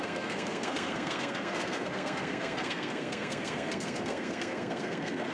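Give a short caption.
BR Standard Class 2 steam locomotive 78018 passing under steam.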